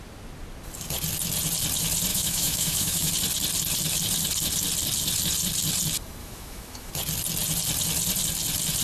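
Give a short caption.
Fresh ginger rubbed on a ceramic grater plate: two long stretches of fast, fine rasping.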